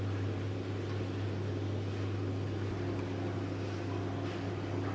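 Electric centrifugal pump running with a steady hum, circulating wort through the sight glass while the mash is recirculated until the wort runs clear.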